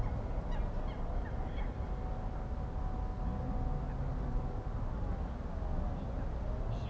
Tineretului Park, București, Romania - Winter Early Evening Ambience in Tineretului Park
A stroll through Tineretului Park in the early evening of January 21st, 2019: nature sounds combined with traffic hum in the background, police & ambulance sirens, close footsteps and voices of passerby. Using a SuperLux S502 ORTF Stereo Mic plugged into Zoom F8.